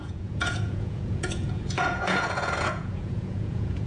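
Metal spoon scraping and clinking against open aluminium tuna cans, with a few sharp clinks, one of them ringing for about a second.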